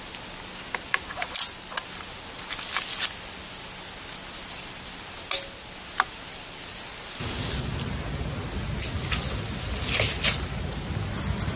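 Scattered sharp clicks and ticks, two of them loud, with faint patter between them; about two-thirds of the way in, a steadier low background noise takes over with a few more small clicks.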